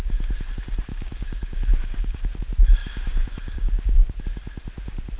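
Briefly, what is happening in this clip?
Low, uneven rumbling and bumping from a body-worn action camera's microphone as the wearer wades through deep snow, with loud gusty swells now and then.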